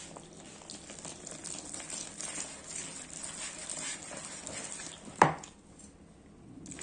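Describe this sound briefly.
Wire whisk mixing flour, eggs and water into a thick batter in a bowl: a steady scraping hiss, with a few sharp knocks of the whisk against the bowl.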